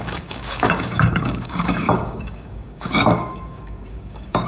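Small unglazed clay bowls clinking and knocking against one another as they are lifted out of a stack and set down: about half a dozen separate clinks, the loudest near the end.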